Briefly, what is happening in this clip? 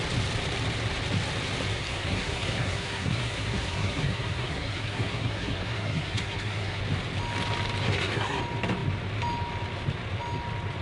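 Heavy rain drumming on a car's roof and windscreen, heard from inside the cabin.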